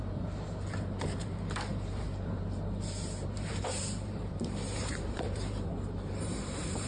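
Sheets of paper and card handled on a wooden tabletop: soft rustling and sliding, with a sharper tap about five and a half seconds in.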